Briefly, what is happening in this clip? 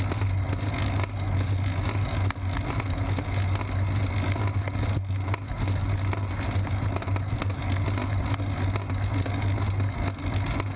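Steady low rumble of wind buffeting and road vibration picked up by a seat-post-mounted GoPro Hero 2 on a moving bicycle.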